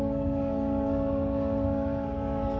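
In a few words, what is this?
boat horn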